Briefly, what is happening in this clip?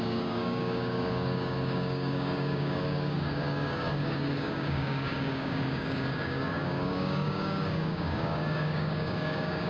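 Snowmobile engine running under way on a trail, its pitch rising and falling several times as the throttle is opened and eased.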